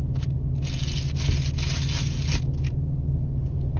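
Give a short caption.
Hobby knife slicing a piece off a stick of Milliput epoxy putty on a tile.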